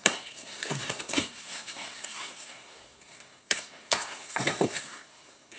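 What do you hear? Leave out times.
Corrugated cardboard comic book mailer being cut and pried open by hand.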